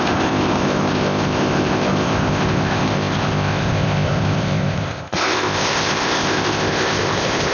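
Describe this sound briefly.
Kubota DC70 combine harvester running steadily while cutting and threshing rice: a constant low engine hum under the rattle and whirr of the machinery.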